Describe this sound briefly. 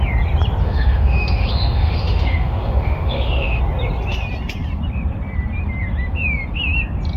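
Many small birds chirping and singing together.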